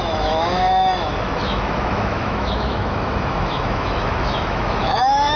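Domestic cats yowling at each other in a territorial standoff: long, wavering caterwauls, one running into the start, a lower one about half a second in, and a long rising one near the end.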